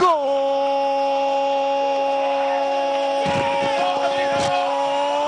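Football commentator's long drawn-out goal cry: one voice holding a single steady note for about five seconds after a short break near the start.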